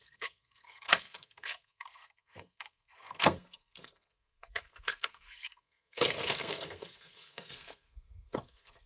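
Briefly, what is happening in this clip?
Green bamboo being handled and trimmed with a machete: irregular sharp knocks and cracks of the blade and the poles.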